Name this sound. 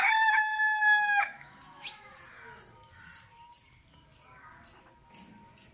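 rooster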